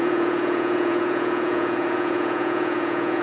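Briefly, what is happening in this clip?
Knee milling machine running steadily with an end mill cutting into a metal block: a constant machine hum with a strong even tone.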